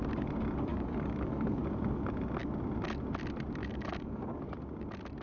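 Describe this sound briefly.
Steady road and engine rumble inside a moving car's cabin.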